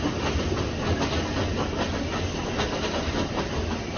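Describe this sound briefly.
Nilgiri Mountain Railway rack steam locomotive pushing its coaches up a steep grade, with a steady hiss of steam and exhaust over the rolling coaches.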